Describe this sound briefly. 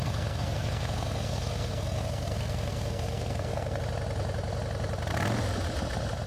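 The 2015 Harley-Davidson Fat Boy Lo's V-twin idles through its Vance & Hines exhaust.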